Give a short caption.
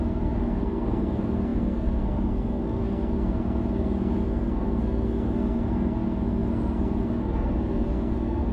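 Kubota mini excavator's diesel engine running steadily at working speed as the boom and thumb pull small pine trees out by the roots.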